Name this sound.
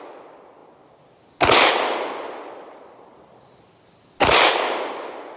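pistol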